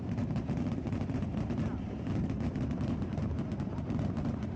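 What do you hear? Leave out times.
Fireworks going off close by in a dense, continuous barrage of rapid bangs and crackles, many overlapping without a break.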